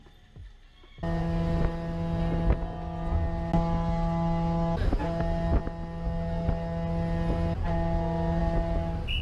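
Inside a moving public bus: engine and road rumble with a loud steady pitched tone held at one pitch for about eight seconds, broken briefly twice, which stops shortly before the end.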